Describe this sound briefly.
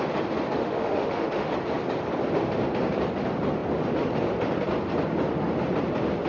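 New York subway L train pulling out of an elevated station, its electric traction motors giving a steady whine over the rumble of wheels on rail.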